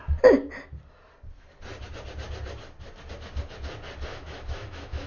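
Hand brush scrubbing a carpet with quick back-and-forth strokes, working a sticky caramel stain out of the pile; the steady scrubbing starts about one and a half seconds in.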